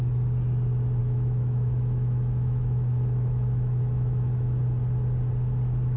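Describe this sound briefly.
Twin-turbo V8 of a Saleen Mustang cruising in fifth gear at about 60 mph, a steady low drone that holds an even pitch, with road noise under it.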